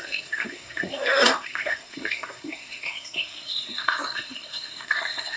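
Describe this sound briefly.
Chicken pieces frying in a pot of hot oil.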